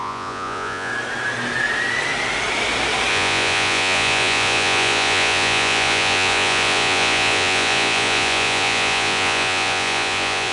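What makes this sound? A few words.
electric motor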